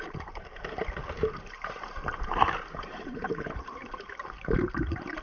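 Water gurgling and sloshing, heard underwater through the camera, with scattered small clicks and a couple of louder gurgles about two and a half and four and a half seconds in.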